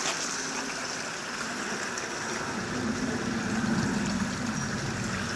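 Steady hiss of heavy rain falling, with a low rumble that swells a little in the second half.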